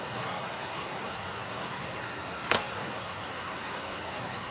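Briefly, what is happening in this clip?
Steady high insect drone over an even background hiss.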